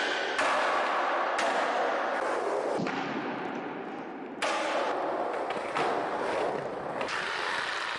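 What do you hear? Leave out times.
Skateboarding: wheels rolling on concrete with sharp pops, grinds and board landings around stairs and steel handrails. The sound comes in short clips that cut abruptly from one to the next.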